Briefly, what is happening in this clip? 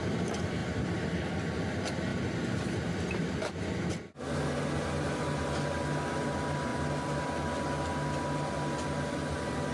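Workshop machinery running steadily, with scattered clicks and knocks.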